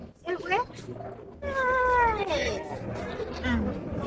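A few high, wavering wailing calls: a short one about half a second in, a long one that falls steadily in pitch from about one and a half seconds in, and a brief one near the end.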